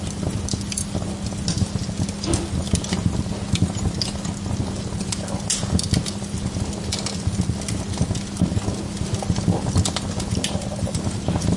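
Wood fire crackling in a fireplace: faint, irregular pops and snaps from the burning logs, over a low steady hum.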